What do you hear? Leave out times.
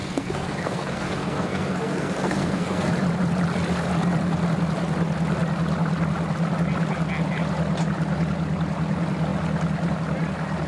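Outboard motors on bass boats running in gear as the boats are powered onto their trailers, props churning the water into a steady wash under a steady engine hum.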